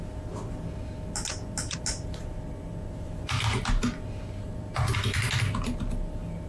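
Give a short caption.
Typing on a computer keyboard.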